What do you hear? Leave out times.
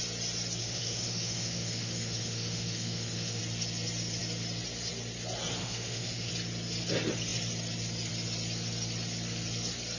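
Steady low hum with an even hiss.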